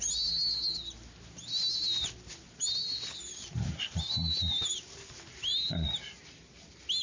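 Young pigeon (squab) giving high-pitched, whistle-like squeaking begging calls, about six short peeps with the last one clipped near the end, while it is syringe-fed. A few low bumps of handling fall between the calls.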